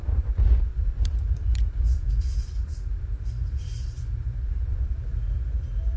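Cinematic sound-design intro playing back: a deep, steady rumble with a whoosh about half a second in, a few sharp clicks, and short hissing swells around two and four seconds.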